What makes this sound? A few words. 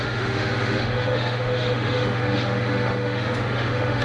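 ducklings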